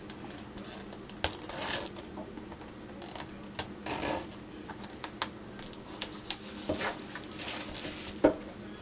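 Handling noises: short rustles and crinkles broken by a few light clicks and knocks, the sharpest knock near the end.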